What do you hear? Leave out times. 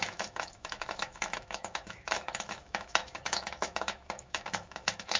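Rainwater falling from a rain gutter onto the ground: a dense, uneven patter of drips and small splashes.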